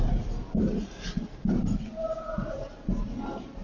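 Marker pen writing on a whiteboard: a few faint, short strokes, with a brief squeak about midway.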